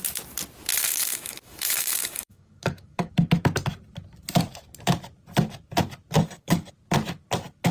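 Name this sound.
slime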